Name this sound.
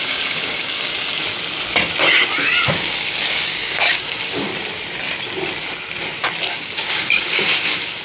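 frying chicken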